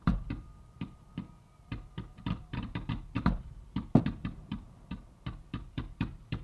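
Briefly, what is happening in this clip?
Fireworks launching from the ground at close range.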